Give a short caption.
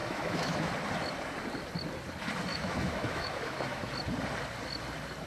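Water splashing and sloshing as African elephant bulls wade and play in a waterhole, swelling and easing.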